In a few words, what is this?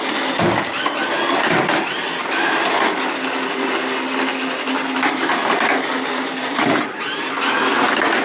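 robot motor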